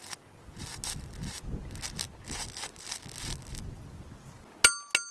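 Stick-welding arc run off two car batteries wired in series for 24 V, crackling and sputtering irregularly as a thin stainless steel rod burns onto stainless tube. Near the end the crackle stops and a bright metallic ding rings out twice in quick succession.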